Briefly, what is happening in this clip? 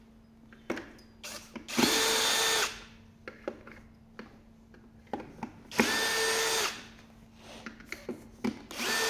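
Cordless drill-driver backing screws out of a hoverboard's plastic shell.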